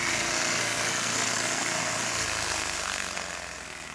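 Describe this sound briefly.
Craftsman 4-in-1 chipper/shredder yard vacuum's small gas engine running steadily.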